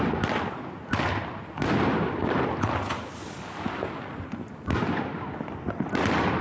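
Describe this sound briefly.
Fireworks going off in a continuous barrage.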